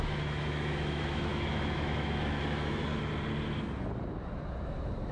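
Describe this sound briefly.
A semi-truck's diesel engine running steadily, heard from inside the cab.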